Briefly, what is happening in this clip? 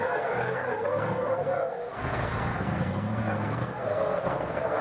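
Mercedes-Benz racing truck drifting in circles: its diesel engine revs hard and rises and falls while the rear tyres skid and squeal.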